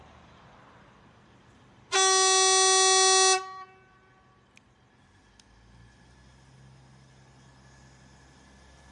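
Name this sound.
train horn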